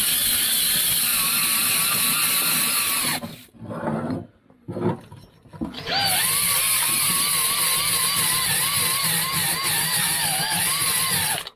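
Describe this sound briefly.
Cordless drill spinning a flex ball hone inside a Polaris Ultra triple's oiled cylinder bores, the abrasive balls scrubbing the wall under a wavering motor whine as the trigger is worked: honing a crosshatch into the bore. Two runs.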